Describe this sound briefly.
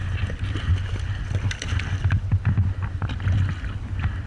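Hooked pike thrashing at the surface beside a kayak, splashing water in bursts.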